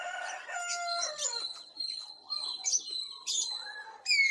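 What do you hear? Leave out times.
A rooster crowing, with small birds chirping in short falling calls and the close clicks and crunches of chewing.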